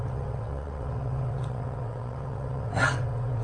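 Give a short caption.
A steady low hum throughout.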